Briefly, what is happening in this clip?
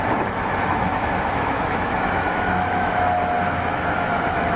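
JR West 221 series electric train running, heard from inside the motor car KuMoHa 221-55: traction motor and gear whine over wheel and rail noise, with a few knocks from rail joints.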